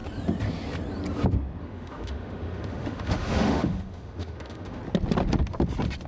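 Luggage being loaded into a car boot: a series of knocks, thumps and clicks as hard suitcases and bags are set down and shifted, with a longer scraping rustle about three seconds in.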